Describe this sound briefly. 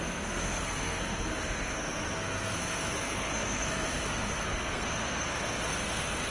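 Turbine noise from an Airbus A350-900 airliner during pushback: a steady rush with a high steady whine over it.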